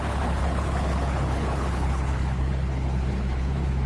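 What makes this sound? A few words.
car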